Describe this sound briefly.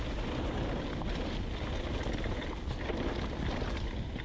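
Mountain bike riding a trail.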